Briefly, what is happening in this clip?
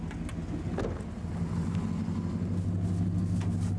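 Dodge 3/4-ton pickup's engine running steadily, heard from inside the cab as the truck creeps along.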